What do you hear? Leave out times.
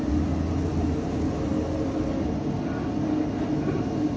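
AOKE DCZ70 flatbed CNC cutter at work cutting and V-groove cutting corrugated plastic sheet: a steady machine hum with the whir of the cutting head's drive as it travels, and now and then a brief low rumble.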